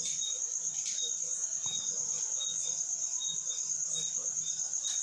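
Crickets chirping: a steady, high, rapidly pulsing trill, with a second, lower insect call in short chirps repeating about every three-quarters of a second.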